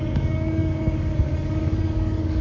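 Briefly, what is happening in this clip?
Small tractor's engine running as it tows a home-built cement mixer over rough ground.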